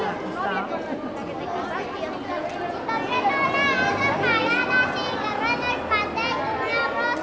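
Several voices talking at once, with high children's voices chattering and calling out, busiest in the second half.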